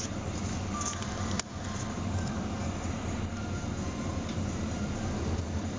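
Skip-bin truck's diesel engine running steadily while driving, heard from inside the cab, with a single sharp click about a second in.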